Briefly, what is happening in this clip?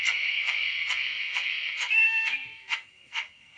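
Onboard sound decoder of an H0-scale Baden class 75 steam tank locomotive model, played through its small speaker.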